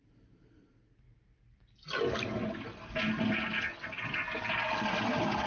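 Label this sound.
toilet flush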